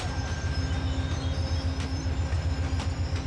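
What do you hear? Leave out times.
Amtrak Amfleet passenger cars rolling past at speed: a heavy, pulsing low rumble with wheels clicking over rail joints and a thin, high steady squeal from the wheels on the rail.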